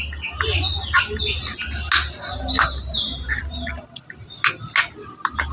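Cutting pliers snipping down the thin aluminium wall of a soda can, about six sharp snips, the strongest in the first three seconds and a quicker run of lighter ones near the end.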